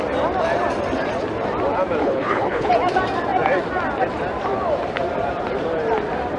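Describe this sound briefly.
Crowd hubbub: many people talking at once around the microphone, a steady babble with no single voice clear.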